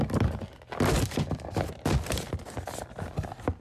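A rapid, irregular run of knocks, thuds and crackles, loudest about a second in and again about two seconds in, dying away near the end.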